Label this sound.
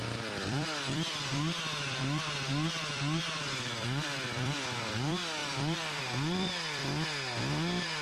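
chainsaw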